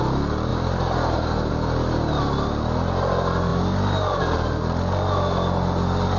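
Arctic Cat 700 ATV engine running steadily as the quad rides through muddy water.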